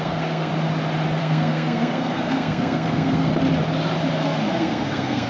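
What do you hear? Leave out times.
Motorboat engine running steadily under a loud rush of water and wind.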